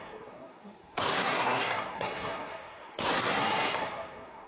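Rifle shots from a semi-automatic AR-style rifle on an outdoor range: two shots about two seconds apart, each followed by a long fading echo. A fainter sharp crack falls between them.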